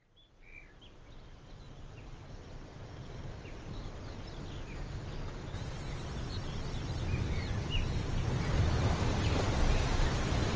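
A steady rushing noise fades in from silence and grows gradually louder, with scattered short bird chirps over it.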